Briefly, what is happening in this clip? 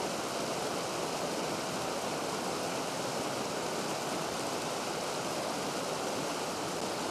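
Spring-fed mountain stream running over rocks: a steady wash of water noise that changes slightly in tone a few times.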